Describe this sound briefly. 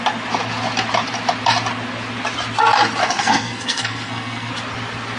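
Small plastic containers being handled: irregular light clicks and rustles.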